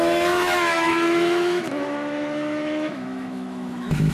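Benelli 600i's inline-four engine riding past: a high, steady engine note that drops sharply twice and fades as the bike moves away. About four seconds in it cuts suddenly to a different, lower engine sound.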